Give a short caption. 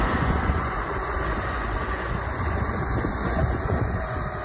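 Engine of a tracked rice carrier running under way as it drives past and away over the field.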